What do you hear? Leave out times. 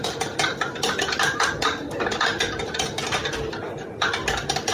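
Metal spoon clinking and scraping against a small glass bowl in quick, irregular clicks as a liquid is stirred and scooped out.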